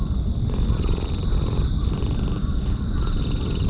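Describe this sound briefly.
A cat purring steadily.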